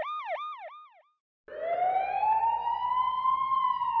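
Ambulance siren in a fast yelp, about four falling sweeps a second, fading out about a second in. After a short silence a police car siren starts a slow wail, rising for about two seconds and beginning to fall near the end.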